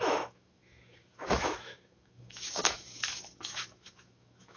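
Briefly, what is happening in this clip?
Paper flyer rustling and crinkling in short bursts as it is picked up, shaken open and unfolded, over a faint steady hum.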